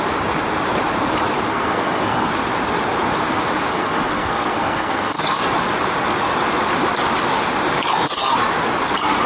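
Steady flowing river water, with a few short splashy sounds about halfway in and again near the end.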